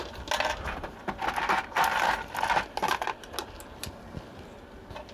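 Small plastic and metal keyboard tools, a keycap puller and a switch puller, being picked up and handled on a desk: a busy clatter of clicks and rustling for about three and a half seconds, then a few scattered light clicks.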